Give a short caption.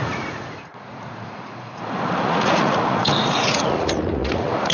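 BMX bike being ridden.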